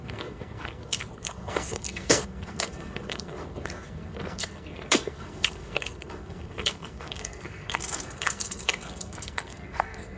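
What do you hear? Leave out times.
Close-miked chewing and biting of fried boiled eggs coated in spicy curry, with many short wet mouth clicks and smacks.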